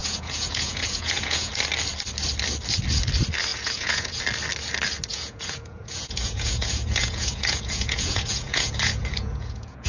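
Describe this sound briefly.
A sanding sponge rubbed back and forth by hand over the body of a scale-model VW T1 bus, a soft scratchy rasping.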